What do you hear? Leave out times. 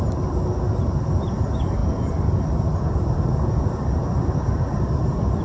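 Steady low outdoor background rumble, with a few faint, short, high chirps now and then.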